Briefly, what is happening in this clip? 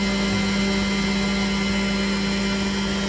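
Haas VF-2D vertical machining center running, its electric drive motors whining at changing speeds.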